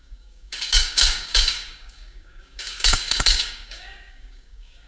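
Airsoft pistol shots echoing in a bare corridor: three quick shots about a second in, then a faster string of about five around three seconds in. A short shout of "Hit!" follows, a player calling himself out as struck.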